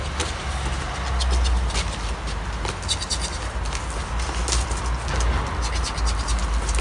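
Dogo Argentinos' claws scratching and pattering on concrete as the dogs play and jump, a scatter of short sharp clicks over a steady low rumble.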